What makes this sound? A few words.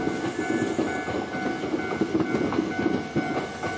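train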